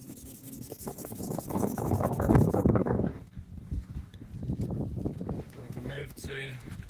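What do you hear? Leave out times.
A fiberglass boat's gel coat being hand-sanded with a sanding block and 400-grit wet-and-dry paper.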